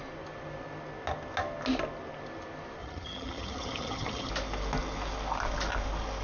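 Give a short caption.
Kitchen handling noises.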